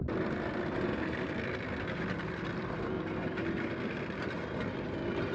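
Vehicle engines running on the street, a loud, steady rumble with a constant hum. It cuts in abruptly about half a second in.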